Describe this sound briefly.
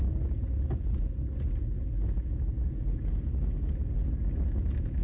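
Off-road 4x4 driving on a dirt trail: a steady low rumble of engine and tyres, with a few light knocks.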